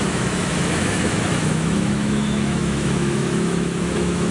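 A steady low engine-like hum under a loud rushing noise, with no clear breaks or changes.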